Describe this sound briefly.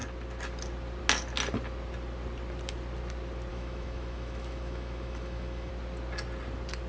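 Small plastic building bricks clicking and clattering as they are picked through and pressed together by hand: scattered sharp clicks.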